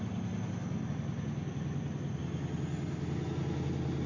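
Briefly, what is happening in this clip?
Scania V8 diesel engine running steadily under way, heard from inside the truck's cab as a loud low drone.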